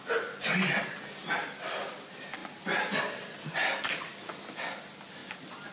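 Heavy breathing and short grunts from men straining through kettlebell Turkish get-ups, with several hard exhalations in the first few seconds that then ease off.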